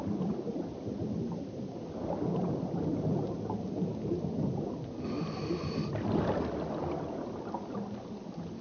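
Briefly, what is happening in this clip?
Low rumbling, churning underwater water noise.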